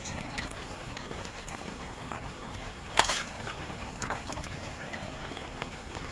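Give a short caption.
Steady hiss like light rain, with a few sharp taps and clicks from hands working fish out of a nylon cast net.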